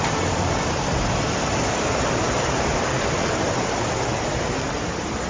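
Steady rushing of river water, an even noise.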